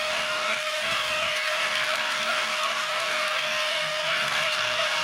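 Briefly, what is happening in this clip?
HO scale model train of tank cars rolling along the track: a steady clatter of small metal wheels with fast fine clicking, over a steady thin hum.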